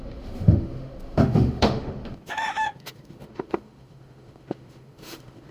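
A rooster crows briefly, a short bright call about two and a half seconds in. Before it come knocks and clunks of brake master cylinder parts being handled, the loudest a sharp knock about half a second in, and faint clicks follow it.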